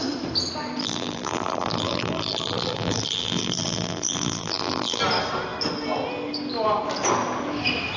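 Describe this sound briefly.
Live indoor basketball game sounds in a gym: a basketball bouncing on the hardwood court in repeated sharp thuds, short high sneaker squeaks, and players' voices calling out, all echoing in the hall.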